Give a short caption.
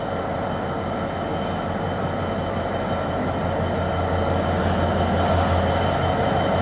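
Train drawing near on a railway line, its hum with several high whining tones growing steadily louder throughout. A few sharp clicks sound along the way.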